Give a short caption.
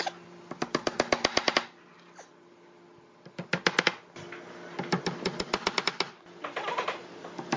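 Workshop tool noise.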